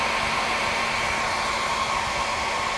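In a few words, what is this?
hair dryer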